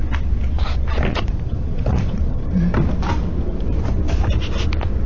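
Cardboard and styrofoam packing around a treadmill base being handled: scattered light knocks, taps and rustles over a low steady hum.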